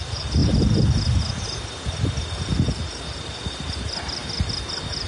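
Insects chirping in a fast, even pulse, about four chirps a second, over irregular low rustling and thumping.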